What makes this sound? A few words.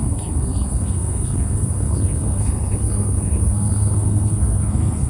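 bird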